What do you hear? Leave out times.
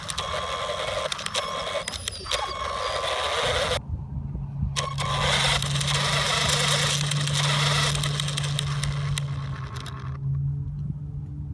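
GPToys S911 RC truck's electric motor and gears whining, the pitch rising and falling as the throttle is worked on and off, with tyres crunching over dirt, heard from the phone mounted on the truck.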